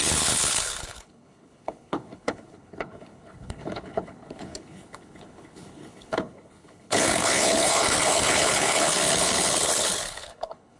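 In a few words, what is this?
cordless ratchet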